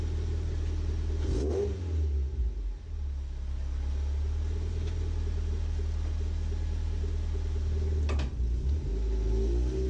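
Mazda MX-5 Mk3's four-cylinder engine idling steadily. About one and a half seconds in there is a sharp knock and a brief swell in the engine sound, and a second sharp click comes near the end.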